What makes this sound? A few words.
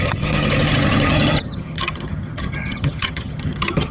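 power tool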